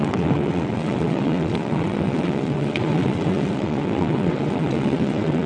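Steady rush of car road noise and wind, heard from inside the cabin while driving through a sandstorm, with a couple of faint ticks.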